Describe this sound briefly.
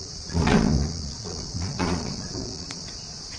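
Steady high-pitched chirring of crickets, with a few soft thumps and rustles.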